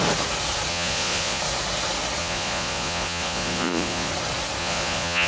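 Pork belly and sauce sizzling steadily in a wok over a gas flame, with a few faint clicks.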